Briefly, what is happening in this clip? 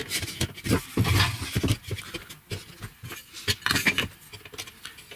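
Woodworking by hand and machine: irregular rubbing and scraping strokes on wood, a stretch of steady hiss.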